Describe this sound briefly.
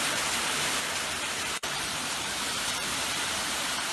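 Steady rain falling.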